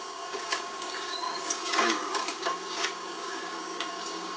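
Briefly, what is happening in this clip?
A steady hum with a faint high tone running through it, broken by a few scattered knocks and clicks.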